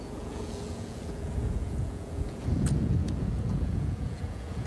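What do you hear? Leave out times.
Wind buffeting the microphone on an open boat deck at sea.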